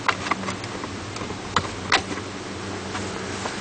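A few scattered sharp clicks and knocks, the loudest about two seconds in, over a faint steady low hum.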